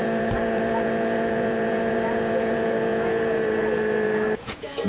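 Small tabletop egg incubator running with a steady hum of several tones and a couple of faint clicks. The hum cuts off near the end.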